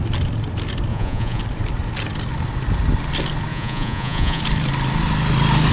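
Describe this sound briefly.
Ride noise from a bicycle on a rough dirt road: wind rushing over the microphone and tyres rolling on gravel, with scattered clicks and rattles. Small motorcycles' engines swell and fade as they pass now and then.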